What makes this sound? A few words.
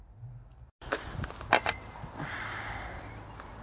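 tool handling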